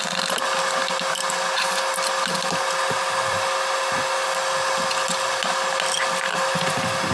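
Scattered knocks, clicks and scrapes of the metal column and motor head of a benchtop milling machine being handled and set down, over a steady background hum.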